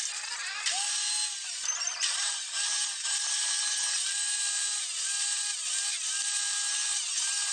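Table saw running and cutting UV-sheet laminated boards: a high, steady blade whine over a hiss, broken into short repeated stretches.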